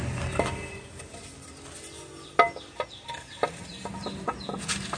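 Three sharp clicks and light knocks, about half a second apart, a little past halfway, then a few fainter ticks: the aluminium clutch cover being seated against the engine case of a Bajaj three-wheeler.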